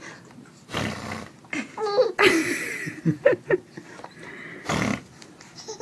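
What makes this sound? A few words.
baby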